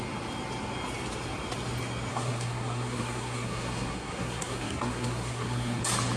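Supermarket ambience: a steady low mechanical hum that grows louder about a second in, with a few faint clicks and one sharper click about two-thirds of the way through.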